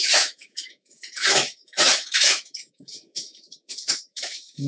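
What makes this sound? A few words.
paper tearing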